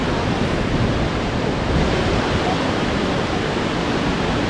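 Steady, loud rush of falling water from a waterfall.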